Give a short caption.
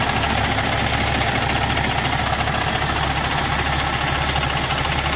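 Cummins truck diesel engine idling steadily, heard up close in the open engine bay.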